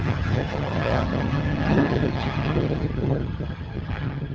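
Jet airliner's engines at takeoff thrust as it climbs away, a steady loud rushing noise that eases slightly near the end.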